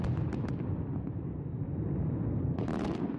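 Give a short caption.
Fireworks display.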